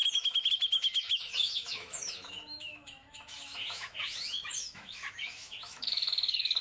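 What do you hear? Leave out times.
Grey-cheeked bulbul (cucak jenggot) singing: a varied run of chattering calls broken by fast rattling trills.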